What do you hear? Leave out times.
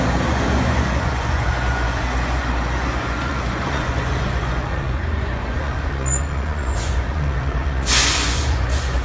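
Heavy-duty Jerr-Dan wrecker's diesel engine running as the truck moves slowly past.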